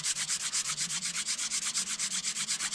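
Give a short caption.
Friction fire-making with a hand drill: a grass tree flower-stalk spindle spun rapidly back and forth between the palms, its tip grinding against the wooden hearth in a fast, continuous rubbing.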